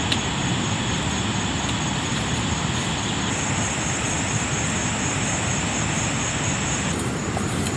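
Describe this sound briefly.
Insects trilling steadily.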